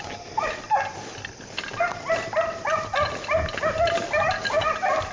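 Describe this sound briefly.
Beagle hounds baying on a rabbit's scent line in a field trial.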